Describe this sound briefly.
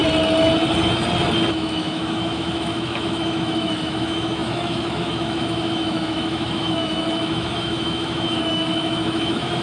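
Diesel engines of a JCB 3DX backhoe loader and a Swaraj 855 FE tractor running at close range, a steady droning note that sags briefly a few times as the backhoe's hydraulics take load while it digs and loads the trolley.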